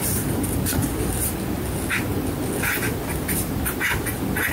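Marker pen writing on paper: faint short scratchy strokes of the pen tip, beginning about halfway through and coming several a second.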